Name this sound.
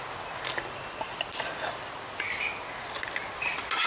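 seeds clattering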